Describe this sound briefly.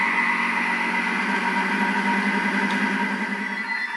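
Thermomix food processor running at speed 3 with its butterfly whisk fitted, stirring and heating choux pastry dough at 100 degrees to cook out the flour: a steady motor whir with a high whine.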